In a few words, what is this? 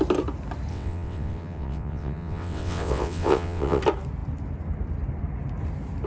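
water splash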